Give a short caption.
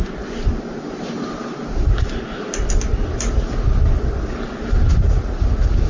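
Hands fitting the plastic pedal parts of a kayak pedal drive back together around a bungee cord: uneven low handling bumps with scattered small, sharp clicks.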